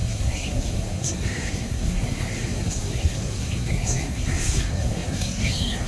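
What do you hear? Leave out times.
Small birds chirping now and then, short calls and quick sliding notes, over a steady low outdoor rumble.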